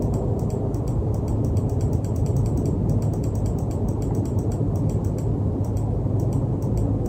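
Light, irregular clicking of computer controls, several clicks a second, as the gait-analysis footage is stepped through. A low, steady hum runs underneath.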